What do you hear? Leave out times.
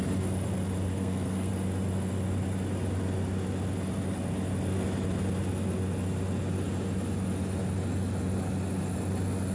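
Steady drone of a small propeller seaplane's engine heard inside the cabin, with a strong low hum.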